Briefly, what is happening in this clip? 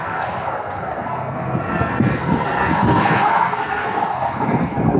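Motorcycle riding on the road: its engine running under a steady rush of wind noise on the microphone.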